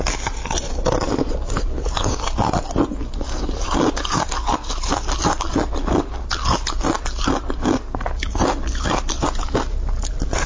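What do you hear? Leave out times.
A person biting and chewing a slab of ice frozen with passion fruit pulp and seeds: continuous crunching and crackling as the ice breaks between the teeth.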